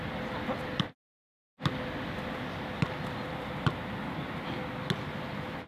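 Football being juggled and kicked, six sharp thuds of foot and thigh touches on the ball about a second apart, over a steady outdoor background. The sound cuts out to silence twice.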